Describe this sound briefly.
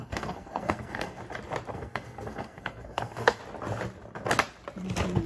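Dense, irregular clicks, taps and rustling of small paper boxes and a paper gift bag being handled and packed close to the microphone.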